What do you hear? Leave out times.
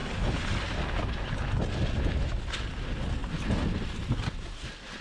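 Wind rushing over the microphone of a moving mountain bike, with the rumble of tyres rolling over a leaf-covered dirt trail.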